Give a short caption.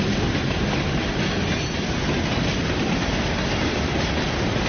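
Freight train cars rolling past close by: steel wheels on rail, with a steady loud rumble and rapid clicking of wheels over rail joints.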